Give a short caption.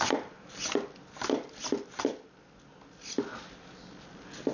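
Sharp knocks and taps from the servo-driven plastic legs of a robot cat striking a cardboard box, in irregular runs.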